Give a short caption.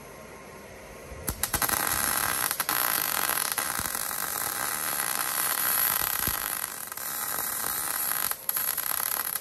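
MIG welder arc crackling steadily as a bead is laid on a steel chassis rail.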